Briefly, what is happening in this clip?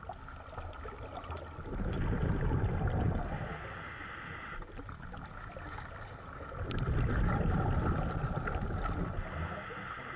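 Scuba diver breathing underwater through a regulator: three long gurgling rushes of exhaled bubbles, with quieter hissing breaths between, over a steady underwater hum.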